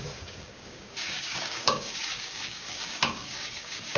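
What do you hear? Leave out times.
A toilet flushing.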